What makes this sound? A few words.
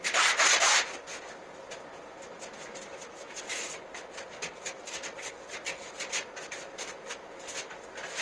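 plastering trowel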